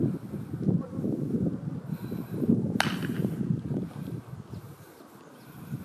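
Gusty wind rumbling on the microphone, easing off after about four and a half seconds, with one sharp thump of a football being kicked about three seconds in.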